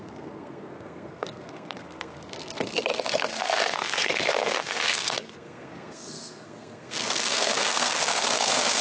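A car tyre crushing bell peppers: a few sharp cracks, then a dense run of cracking from about two and a half to five seconds in. After a short lull, a steady, loud crunching lasts about four seconds as the tyre grinds a pile of crunchy yellow snack sticks.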